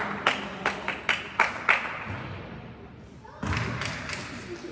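About seven sharp smacks at uneven spacing in the first two seconds, echoing in a large gym hall, then a softer knock and a few faint taps about three and a half seconds in.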